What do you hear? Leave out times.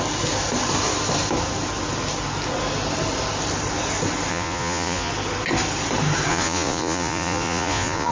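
Wooden spatula stirring and scraping mashed boiled potato and spices around a non-stick pot, with irregular light knocks of the spatula against the pan over a faint steady sizzle.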